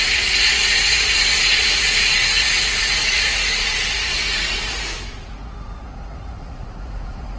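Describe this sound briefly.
Compressed air venting from a Kamaz truck's air system: two short hisses.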